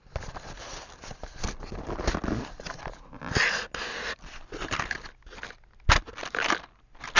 Sound effects > Objects / House appliances
A series of lighting a wooden match, whipping it or blowing it out, and quenching it into a small bowl of water. I included lighting a candle twice for good measure. This is the dry, no-reverb sound.